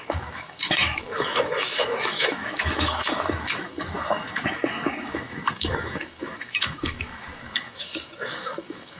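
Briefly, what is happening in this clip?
Close-miked eating of budae-jjigae and rice: chewing and mouth noises, with many short, irregular clicks.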